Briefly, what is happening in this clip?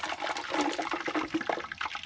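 Whole turkey being lowered into a pot of hot frying oil. The oil sizzles and bubbles hard.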